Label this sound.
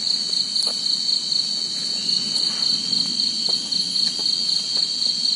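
insects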